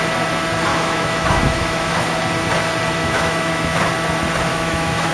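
Steady mechanical hum made of several fixed tones, with faint regular thuds about every half-second from a horse's hooves on the arena surface.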